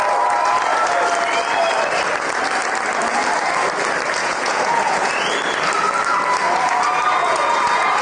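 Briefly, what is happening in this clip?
Theatre audience applauding, a dense steady clatter of clapping.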